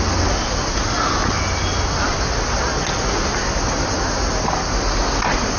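Steady outdoor background hiss, broken by three short, sharp sounds in the second half; the last is the loudest.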